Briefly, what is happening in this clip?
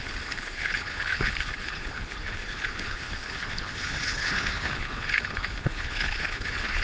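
Skis sliding and carving over firm groomed snow on a fast descent: a continuous scraping hiss with small scratchy clicks, and wind rumbling on the camera microphone.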